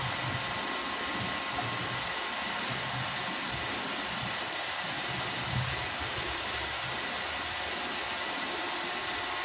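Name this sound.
car engine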